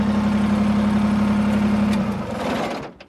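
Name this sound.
tractor engine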